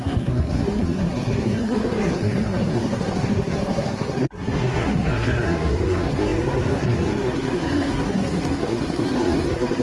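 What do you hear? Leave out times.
Loud, steady din of a street procession, mostly vehicle engine noise from the tableau trucks.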